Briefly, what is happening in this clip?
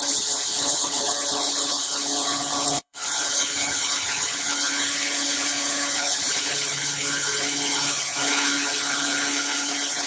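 Handheld 300 W pulsed fiber laser cleaner running with a steady, rapid buzzing hiss as it burns paint and rust off metal.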